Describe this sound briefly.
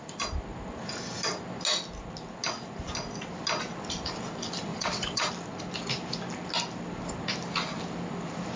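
Cutlery clinking and scraping against plates while noodles are eaten.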